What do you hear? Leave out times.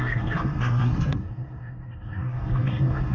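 Road and wind noise inside a moving car with a window open, over a steady low engine hum.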